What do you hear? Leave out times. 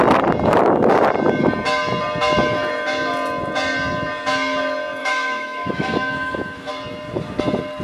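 Church bells rung rapidly in a continuous clangour of strikes.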